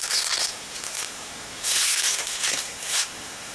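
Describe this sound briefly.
Dry, papery onion skin being peeled off a halved onion by hand, crackling and tearing in three short bouts.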